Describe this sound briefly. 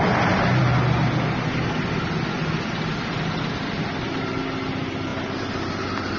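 A road vehicle passing.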